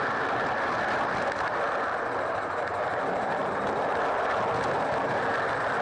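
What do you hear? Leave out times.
Steady, loud rushing noise of a small coal-fired live steam garden-railway train running, heard from a camera riding aboard its wagons, with no distinct exhaust beats.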